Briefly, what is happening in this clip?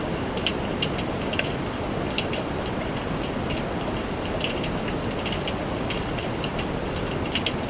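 Underwater sea ambience heard through the water.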